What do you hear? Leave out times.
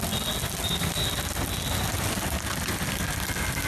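Egg pulao sizzling on a large flat griddle while a flat steel spatula stirs and scrapes it, with scattered sharp clicks of the blade on the plate, over a steady low rumble.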